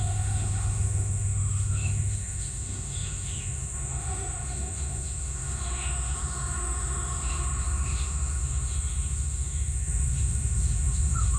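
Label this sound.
birds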